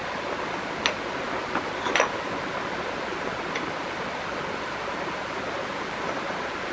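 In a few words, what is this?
metal gears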